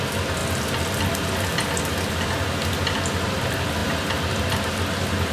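Cashews and whole spices (green cardamom, cloves) frying in a little hot oil in a pan, a steady sizzle with scattered small pops as they toast toward light brown.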